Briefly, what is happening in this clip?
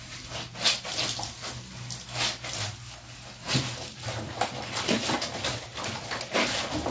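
Hand-washing laundry in a plastic basin: wet clothes dunked, rubbed with a bar of laundry soap and kneaded by hand in soapy water, giving irregular splashing and wet squelching strokes over a steady low hum.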